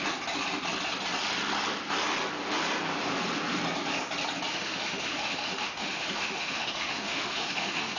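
A jet boat's engine running loud and steady through its open, upright exhaust pipes.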